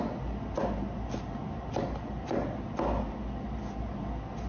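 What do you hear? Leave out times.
Kitchen knife chopping eggplant on a cutting board.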